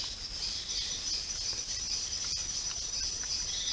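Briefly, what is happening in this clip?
Steady chorus of night insects trilling in a high, fast-pulsing band.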